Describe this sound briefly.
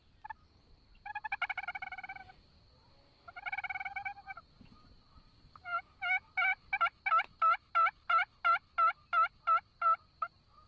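Turkey calling.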